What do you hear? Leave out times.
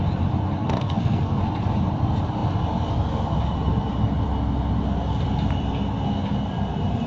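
Cabin noise of a moving city bus: a steady engine and road rumble.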